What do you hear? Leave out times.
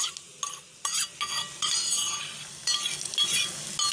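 Coconut pieces and sesame seeds sizzling in hot ghee in a steel pan, with a spoon clinking and scraping against the pan as they are tipped out. After a brief break, a spoon stirs them into thick rice batter with softer scrapes and taps.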